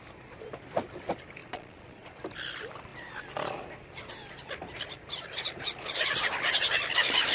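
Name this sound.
duck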